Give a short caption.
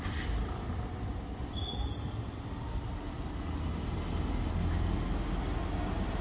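City buses driving through a bus interchange.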